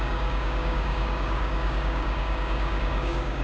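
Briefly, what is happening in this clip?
Heavy diesel truck engine running steadily.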